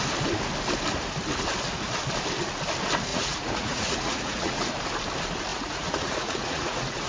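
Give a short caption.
Fishing boat underway at sea: a steady rush of water along the hull and wind on the microphone, with occasional short splashes or gusts.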